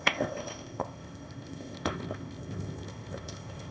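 A spatula stirring thick, wet gravy with soft roti pieces in an aluminium pressure cooker, with wet squelching and a few light clicks of the spatula against the pot.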